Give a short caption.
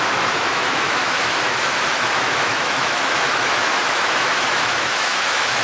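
Hurricane rain and wind: a steady, loud, unbroken rush of torrential rain and gusting wind through the trees.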